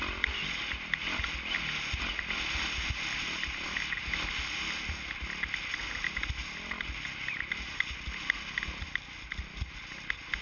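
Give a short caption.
Off-road motorcycle engine running hard at speed, with heavy wind buffeting on the helmet camera's microphone and scattered knocks from the rough trail.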